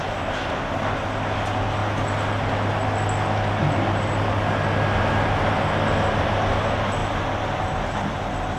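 Steady rumble of a train running nearby, with a constant low hum under it.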